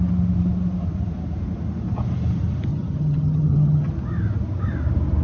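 A low, steady rumble inside a parked car's cabin. Near the end come three short, harsh calls about half a second apart.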